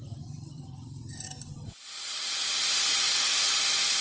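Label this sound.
angle grinder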